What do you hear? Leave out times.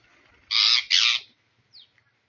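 A flock of rose-ringed parakeets chattering with many short shrill calls.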